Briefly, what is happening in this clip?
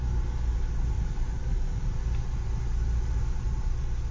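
Steady low rumble like a running vehicle.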